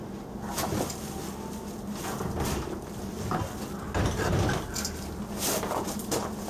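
Scattered knocks and clatter of heavy objects being handled, the loudest pair of knocks about four seconds in, over a faint steady hum.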